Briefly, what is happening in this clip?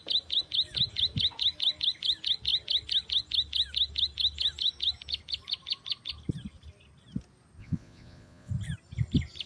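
Ciblek sawah (prinia) call played as a lure.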